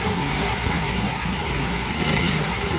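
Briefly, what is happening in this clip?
AGT Industrial QH12 mini excavator's small engine running steadily while the machine works its boom and arm.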